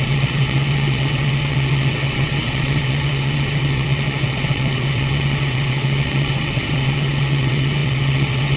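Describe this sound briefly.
Cabin noise of a Robinson R44 Raven II helicopter in flight: its Lycoming IO-540 six-cylinder piston engine and rotors make a steady drone with a strong low hum, heard from inside the cockpit.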